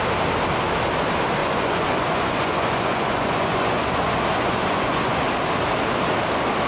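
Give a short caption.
Steady rushing of a mountain river in spate, an even, unbroken roar that does not change as the distant train passes.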